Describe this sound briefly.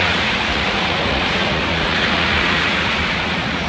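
Traffic on a wet, rainy street.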